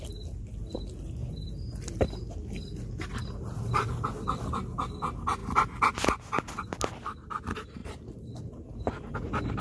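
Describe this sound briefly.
Belgian Malinois panting hard while it chews and tears at a raw whole chicken, with wet chewing and crunching clicks throughout.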